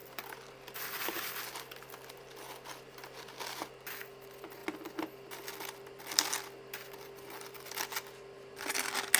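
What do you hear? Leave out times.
Dry meringue cookies being dropped and packed into a clear plastic cylinder container: irregular light rattling and plastic crinkling as it is handled.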